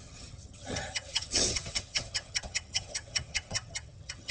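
Regular sharp ticking, about four ticks a second, that comes in nearly two seconds in. A soft low thump and a brief rustle come about a second in.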